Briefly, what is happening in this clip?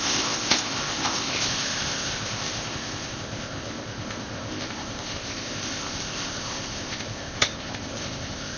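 Oysters sizzling in hot oil in a wok as a spatula stirs and scrapes them, with a couple of sharp utensil taps.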